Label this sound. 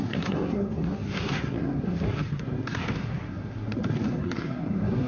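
wind, skis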